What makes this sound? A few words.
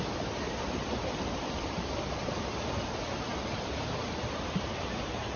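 waterfall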